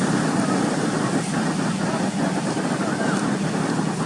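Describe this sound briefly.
Steady low motor hum with faint voices mixed in and a few short high chirps.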